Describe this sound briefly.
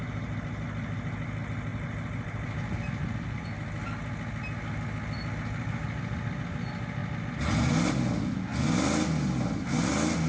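Heavy-duty pickup truck engine idling steadily.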